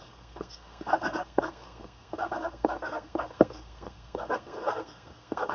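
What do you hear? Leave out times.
A pen writing on a sheet of paper on a clipboard. It makes faint short strokes in quick clusters, letter by letter, with brief pauses between words.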